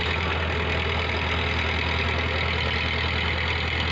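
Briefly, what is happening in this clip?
Powertrac Euro 55 tractor's diesel engine running under load as it pulls a rotavator through a flooded paddy field: a steady low drone that grows slowly louder as the tractor comes closer.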